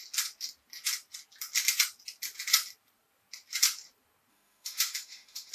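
Rubik's cube being twisted by hand: a run of quick, irregular plastic clicks and scrapes as its layers turn, with a couple of short pauses.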